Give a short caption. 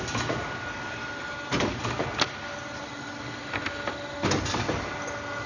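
Plywood box buckle machine running.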